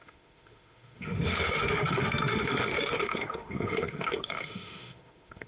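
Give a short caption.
Scuba regulator exhaust bubbles from a diver breathing underwater.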